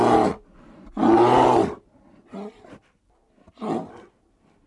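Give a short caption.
Animal calls: about eight separate loud, roar-like calls with silent gaps between them.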